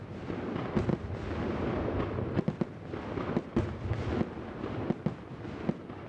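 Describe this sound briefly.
Aerial firework shells bursting overhead in quick, irregular succession, dozens of sharp bangs over a continuous noisy background.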